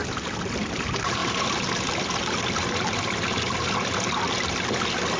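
Water trickling steadily, an even running-water hiss with no other sound standing out.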